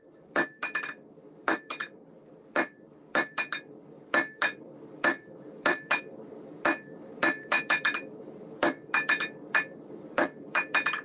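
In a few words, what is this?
hammer on anvil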